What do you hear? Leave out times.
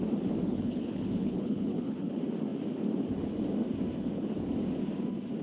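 Steady wind noise buffeting the microphone, mixed with choppy reservoir waves washing and breaking against a stone embankment.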